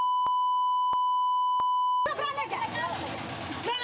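A steady, high-pitched censor bleep blanks out the speech for a little over two seconds, with a faint click about every two-thirds of a second. It cuts off suddenly and the voices of people arguing in a crowd come back in.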